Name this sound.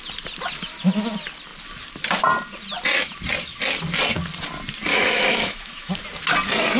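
goat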